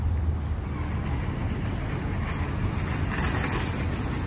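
City street traffic: road vehicles running and passing, with a steady low rumble, loudest about three and a half seconds in as a vehicle goes by close.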